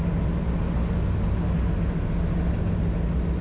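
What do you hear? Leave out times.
Interior of an LVS-86K tram slowing to a halt: low running rumble with scattered wheel-on-rail clicks.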